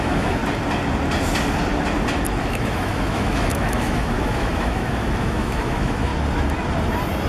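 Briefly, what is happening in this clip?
Subway trains on an elevated line: a steady, loud rumble of steel wheels on rail with scattered clicks, as a modern train pulls away and a 1920s vintage train draws in.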